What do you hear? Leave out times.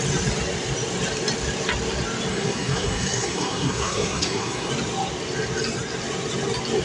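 Screwdriver working on the screws of a receiver's power supply board as the board is taken out: a few short sharp clicks.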